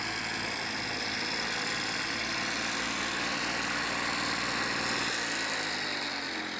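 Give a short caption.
Victa 160cc single-cylinder two-stroke rotary lawnmower running steadily while cutting long grass.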